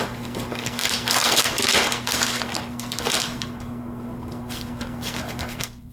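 Parchment paper rustling and crinkling as hands press and tuck a bacon-wrapped meatloaf on a baking tray, with several quick rustles in the first half, then quieter handling.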